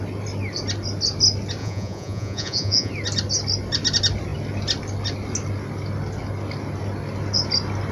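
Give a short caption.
Small flock of waxbills giving short, high, thin chirping calls, scattered and overlapping.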